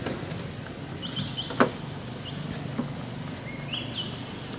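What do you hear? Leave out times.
Steady high-pitched drone of an insect chorus, with scattered short chirps and a few sharp clicks or knocks.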